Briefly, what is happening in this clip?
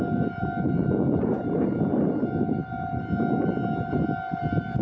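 Japanese level-crossing alarm ringing its steady two-tone 'kan-kan' while a Meitetsu electric train approaches.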